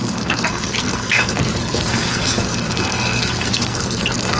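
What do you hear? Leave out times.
Chicken korma in a thick cashew-cream gravy sizzling softly in the pan, with a few light clicks of stirring.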